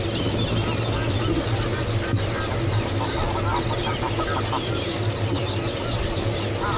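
Birds calling by a reed-fringed water: many short high chirps throughout, with a quick series of lower clucking calls about one and a half seconds in and again near the end. A steady low hum lies underneath.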